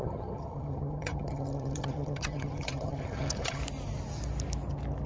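Shimano Curado baitcasting reel being cranked through a jerkbait retrieve: a steady low whir from about half a second in, with several sharp clicks from working the rod and reel, over wind rumble on the microphone.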